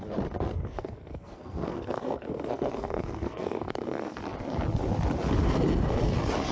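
Wind buffeting the microphone over the scrape of snowboards sliding on packed snow, both growing louder about four and a half seconds in.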